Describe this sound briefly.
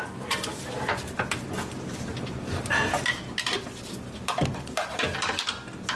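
Metal tools clinking and knocking against a 1990 Honda CRX alternator and its mounting as it is pried and worked loose: many sharp, irregular metal clinks and scrapes.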